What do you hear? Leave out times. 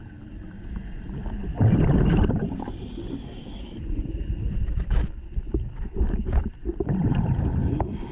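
A diver's breathing heard underwater.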